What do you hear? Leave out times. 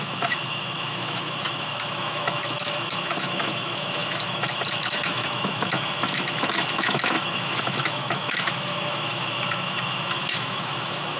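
Light clicks and snaps of the clip-on body panels of a 1/18 scale Smart Fortwo model being unclipped and handled.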